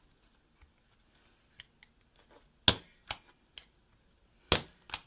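A cheap stapler, opened up flat to tack, driving staples through fabric into a wooden canvas stretcher frame. There are two sharp snaps about two seconds apart, each followed by a lighter click, with a few faint ticks between.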